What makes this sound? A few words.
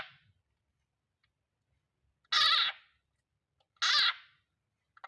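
frog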